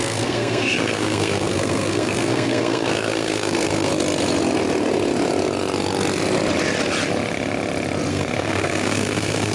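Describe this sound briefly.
Go-kart engines running as karts lap the track, their pitch rising and falling as they slow and speed up.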